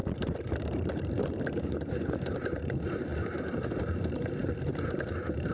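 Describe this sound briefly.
Mountain bike ridden fast down a dirt singletrack, heard from a camera mounted on the bike or rider: a steady rush of tyre and wind noise with frequent sharp rattles and knocks as the bike goes over roots and rocks.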